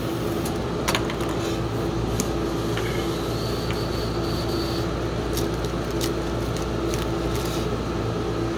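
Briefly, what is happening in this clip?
Steady hum of a rolled-ice-cream cold plate's refrigeration unit running. A few sharp clicks and crackles come over it as gloved hands handle chocolate shells and foil wrappers.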